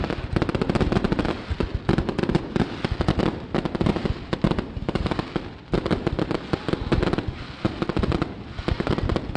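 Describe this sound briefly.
Aerial fireworks going off in rapid, nearly unbroken succession: dense crackling and popping.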